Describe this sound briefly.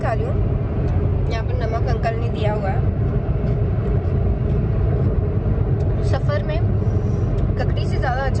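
Steady road and engine rumble inside a moving car's cabin, with voices talking over it.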